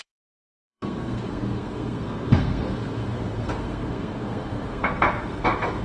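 Steady room noise with a low hum, broken by a couple of single knocks and, near the end, a few short clinks. The sound cuts out to silence for under a second near the start.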